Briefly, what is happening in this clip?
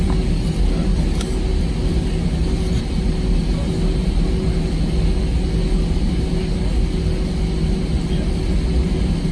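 Airbus A320 cabin noise while taxiing: a steady low rumble from the engines near idle and the airframe rolling, with a constant hum through it.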